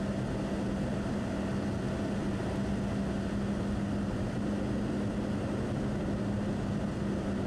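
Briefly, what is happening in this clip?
Steady road and engine noise heard inside a moving car at highway speed: tyre rumble on the pavement with a constant low engine drone.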